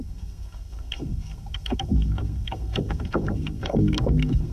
Rain on Wire Fence, Hanley Swan, Worcestershire, UK - Rain on Wire Fence
I imagine every Field Recordist tries their hand at attaching contact mics to a tight wire fence. Here is my version during a heavy summer rainstorm. The location is Wood Street an ancient drovers road.